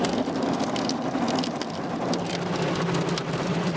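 Automatic car wash heard from inside the car: cloth brushes scrubbing against the windows and body while water sprays, a loud, dense wash of noise with scattered sharp slaps. A steady low machine hum runs underneath.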